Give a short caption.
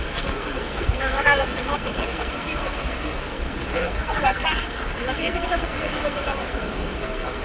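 Indistinct voices of people talking over a low, steady rumble.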